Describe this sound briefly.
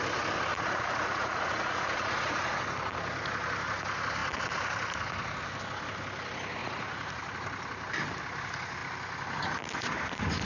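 Hyundai dump truck's diesel engine running as the truck works over loose dirt.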